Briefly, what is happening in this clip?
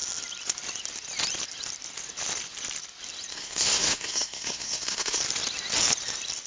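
Polyvance Mini-Fuzer hot-air plastic welder hissing steadily while a glass-fibre-reinforced polypropylene rod is welded into a jet ski hull, with irregular crackling and clicks.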